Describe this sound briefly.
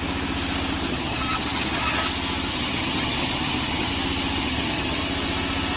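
Large vertical band saw running while it rips a teak slab lengthwise. The sound is a loud, unbroken hum with a hiss over it.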